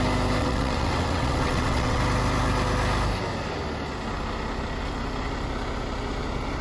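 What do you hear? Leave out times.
Heavy delivery lorry's diesel engine running steadily while its truck-mounted hydraulic crane unloads pallets, with a low rumble and a steady hum.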